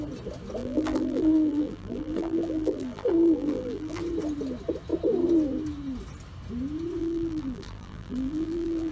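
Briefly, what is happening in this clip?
Domestic pouter pigeon (buchón) cooing.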